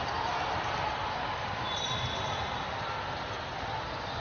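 Basketballs bouncing on a hardwood court in a large, echoing hall, over a steady murmur of crowd voices.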